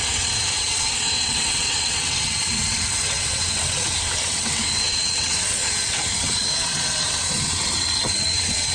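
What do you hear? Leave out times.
Corded electric dog clippers with a 7FC ceramic blade running with a steady hum as they trim the hair on a dog's front leg.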